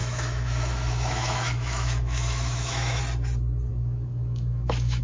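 A sharp knife sawing through spray foam insulation between wall studs: a steady rasping scrape that stops about three and a half seconds in, then one short scrape a little later.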